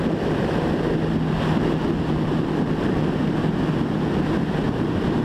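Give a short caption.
Motorcycle engine running at a steady cruise, its drone holding one pitch, under loud wind rush on the bike-mounted microphone.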